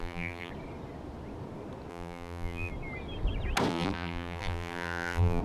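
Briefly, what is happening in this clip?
Three rifle shots from a Ruger 77/17 bolt-action rifle, each a single sharp crack.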